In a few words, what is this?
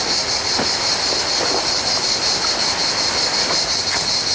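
insects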